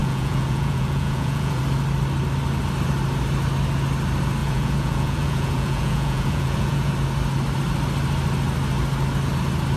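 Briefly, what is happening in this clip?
Helicopter in flight heard from inside the cabin.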